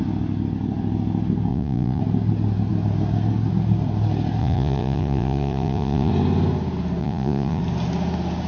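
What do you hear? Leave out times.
A 4x4's engine running under load as it wades through deep water, its revs rising and falling a few times. It keeps running though the vehicle is in water nearly up to its body.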